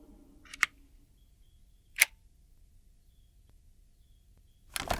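Sharp plastic clicks: a wall socket is switched off and the plug pulled, two single clicks a little over a second apart, while the fan's hum dies away in the first second. Near the end comes a louder short cluster of clicks as the side release buttons on a Dyson Pure Hot + Cool purifier's filter shroud are pressed.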